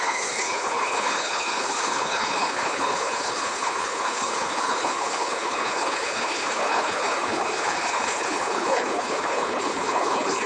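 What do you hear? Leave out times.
Airbus A320 jet engines spooling up for a takeoff roll on a wet runway.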